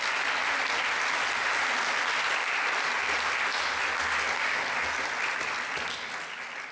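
Audience applauding, steady for about six seconds, then dying away and cutting off abruptly near the end.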